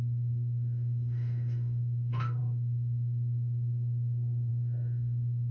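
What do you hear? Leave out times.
A steady low hum runs unchanged throughout, with a few faint soft clicks.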